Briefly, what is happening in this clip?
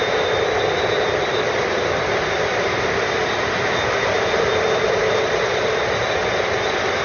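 Several O-gauge model trains running at once on three-rail track: a steady rumble of wheels on the rails and whirring of the electric motors, with a thin high whine held steady over it.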